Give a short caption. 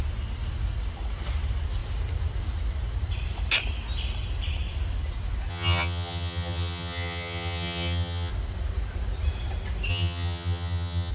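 Forest ambience: a steady high insect drone with short bird chirps scattered through it, over a constant low rumble.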